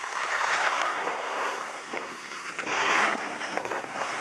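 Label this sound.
skis on snow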